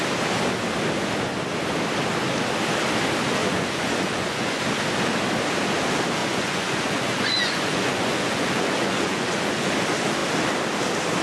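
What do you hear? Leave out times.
Strong wind on the microphone over choppy river water washing against a rocky shore: a steady, loud rushing noise.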